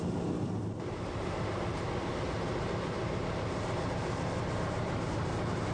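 Diesel locomotive running down the line: a steady engine drone mixed with the rumble of wheels on rail.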